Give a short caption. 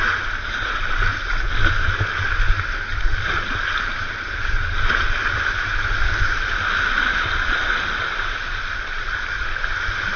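Fast, swollen river water rushing around a kayak running downstream.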